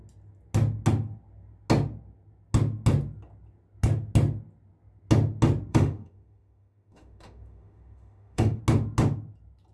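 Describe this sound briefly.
Hammer blows on a steel punch driven into the stator slots of a burned 1 HP electric water pump motor, knocking out the old windings.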